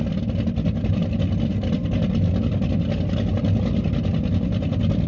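Cigarette offshore race boat's inboard engines idling at the dock: a steady, loud, low exhaust rumble with fast even pulsing.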